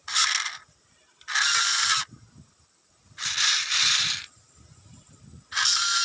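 The small electric motor and plastic gearbox of a wired-remote toy wheel loader whirring in four short bursts, each under about a second, as it is driven in spurts.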